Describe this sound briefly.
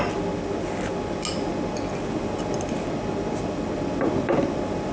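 Kitchenware being handled.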